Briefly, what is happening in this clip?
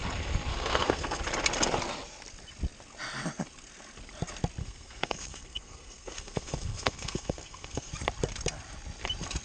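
Mountain bike riding fast downhill: tyres rolling over gravel and the bike rattling and knocking over bumps, with wind rushing over the microphone.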